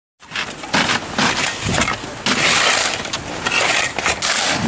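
Snow shovels striking, crunching and scraping into packed snow, in a string of sharp strikes that starts about half a second in.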